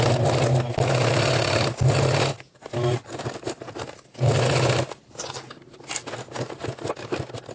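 Home electric sewing machine stitching through leather and its fabric lining in short runs: it runs for about three seconds with two brief pauses, stops, runs again for under a second around four seconds in, then only soft rustling and clicks of the leather being handled.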